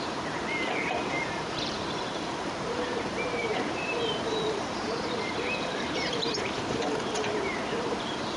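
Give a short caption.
Goldfinches chirping and twittering in short high calls, with a few sharp taps.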